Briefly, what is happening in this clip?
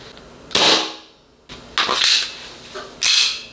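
Taran Tactical Pit Viper gas blowback airsoft pistol, a Hi-Capa running on green gas, firing: three sharp snaps of the slide cycling, each trailed by a short hiss, with lighter metallic clicks between them. The slide locks back when the magazine runs empty.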